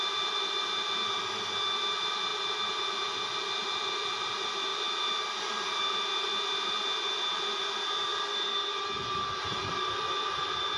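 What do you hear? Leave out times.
Harrison M250 lathe running steadily, its spindle turning with a constant whine made of several high tones.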